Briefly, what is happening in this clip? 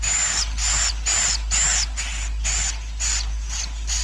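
Swiftlet colony calls played as a roosting lure ('suara inap' for edible-nest swiftlet houses).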